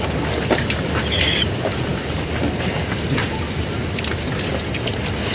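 A cricket chirping steadily, a high even pulse about twice a second, over a faint background murmur.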